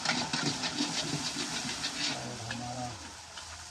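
Puris deep-frying in hot oil in a wok: a steady sizzle with rapid crackling spatters that are densest for the first two seconds and then ease off.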